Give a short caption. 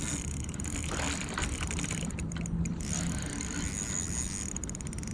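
Fishing reel being cranked in stretches of fine rapid clicking while a hooked steelhead is reeled in, over a steady rushing background.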